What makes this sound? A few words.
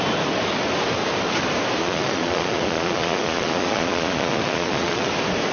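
tsunami water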